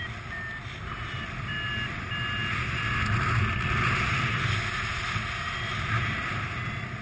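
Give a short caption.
Paraglider variometer beeping in a fast chain of short tones whose pitch rises and falls with the climb rate, the sign of the glider climbing in the cliff's lift. Steady wind rush on the microphone from the airflow runs under it.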